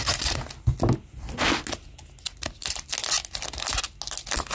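A hockey card pack wrapper being torn open and crinkled by hand: a run of short, irregular scratchy rustles with brief pauses between them.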